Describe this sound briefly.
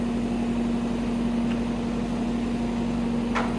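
Diesel engine of a Scania side-loader truck running with a steady hum.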